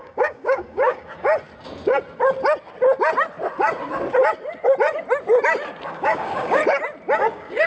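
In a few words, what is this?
dog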